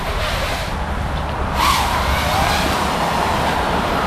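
Steady low outdoor background rumble, with faint short rising-and-falling tones about two seconds in.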